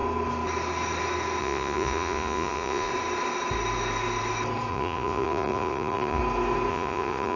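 Drill press running, its bit boring through a steel plate, with a steady whine; the sound changes abruptly a few times.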